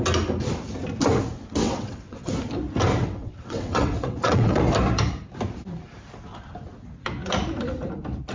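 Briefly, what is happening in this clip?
Irregular metallic clicks and knocks as a winch fairlead and license-plate bracket are fitted to a bumper winch mount, with runs of quick clicking from a socket ratchet turning the mounting bolts.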